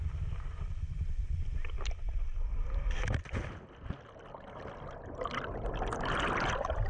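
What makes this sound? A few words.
water splashing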